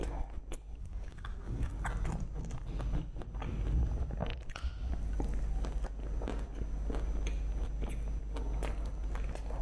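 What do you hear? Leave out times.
Close-miked biting and chewing of a crumbly pastry: crisp crunching bites and mouth sounds coming one after another, over a steady low hum.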